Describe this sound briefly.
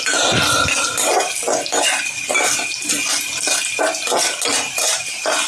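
Spoon scraping and clinking against the side and bottom of an aluminium saucepan as chopped nux vomica is stirred in ghee.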